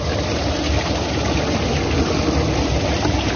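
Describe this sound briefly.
Stream water rushing and splashing past rocks close to the microphone.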